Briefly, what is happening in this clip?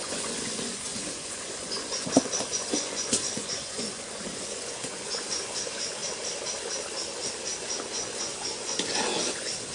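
Potato slices deep-frying in oil in a cast iron kazan, a steady sizzle, broken by several sharp clanks of a metal skimmer against the pot as the pieces are turned and lifted out. Crickets chirp in short high trills throughout.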